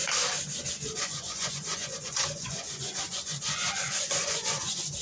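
Handheld whiteboard eraser wiping marker off a whiteboard: faint back-and-forth rubbing strokes, with one brief sharp tap about two and a half seconds in.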